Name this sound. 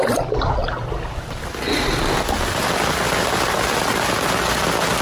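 rain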